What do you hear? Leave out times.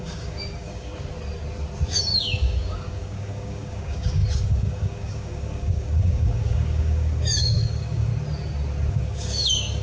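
Common hill myna calling.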